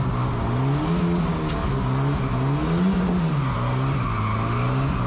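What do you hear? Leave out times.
Big-turbo Volvo wagon's engine, heard from inside the cabin, revving up and dropping back over and over.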